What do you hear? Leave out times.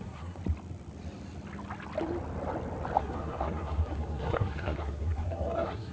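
Water splashing and sloshing as a child wades through a shallow wading pool, over a steady low rumble, with a few faint, distant children's voices.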